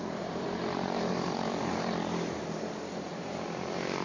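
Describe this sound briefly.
Several quarter midget race cars' small single-cylinder Briggs & Stratton Animal engines buzzing together under racing throttle. Their pitch rises and falls over and over as the cars pass and work through the turns.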